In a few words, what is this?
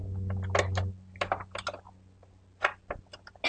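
screwdriver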